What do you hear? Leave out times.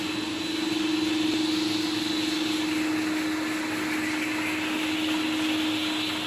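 A two-layer rotary tablet press running while it presses dishwasher tablets: a steady machine hum with a constant low tone and a hissing whir.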